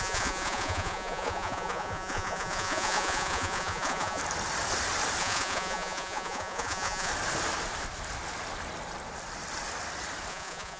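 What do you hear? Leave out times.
Ocean surf.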